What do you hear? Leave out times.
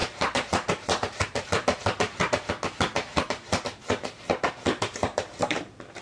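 Tarot deck being shuffled by hand.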